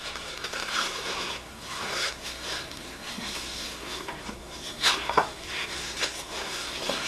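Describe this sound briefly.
Metal forks clinking and scraping against plates and dishes during a meal, as irregular small clicks and clatter.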